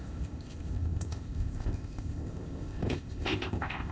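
Knocks and clatter of handling on a fishing boat, a few single knocks and then a quick cluster about two and a half seconds in, over a steady low rumble.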